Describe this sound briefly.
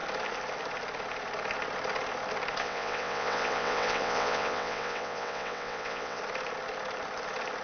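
Super 8 film projector running.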